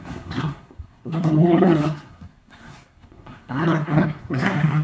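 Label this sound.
dog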